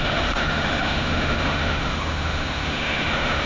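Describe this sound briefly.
Distant helicopter in flight, a faint, steady rotor and engine noise.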